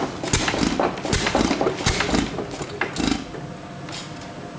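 International Harvester Model M 1½ hp single-cylinder hit-and-miss engine running, giving sharp beats a little under a second apart. About three and a half seconds in it goes quieter, with only light clicks, as the governor holds it off firing and it coasts on its flywheels.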